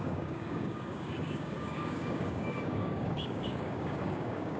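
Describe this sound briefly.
Steady, loud roar of a jet airliner's engines climbing out low overhead after take-off, mixed with the noise of road traffic.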